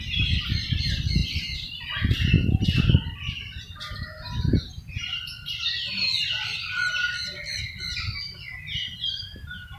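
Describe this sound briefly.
Many birds chirping and calling without pause, a busy chorus of short high calls.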